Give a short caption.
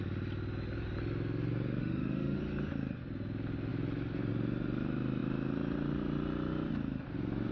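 Triumph Street Scrambler's parallel-twin engine exhausting through baffled Zard straight-through slip-on pipes on stock headers, accelerating through the gears: pitch rises in several pulls, each broken by a drop at an upshift.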